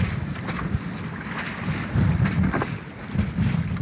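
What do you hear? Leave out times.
Wind buffeting the microphone over open sea, with waves washing against a jangada (wooden sailing raft) and a few sharp knocks.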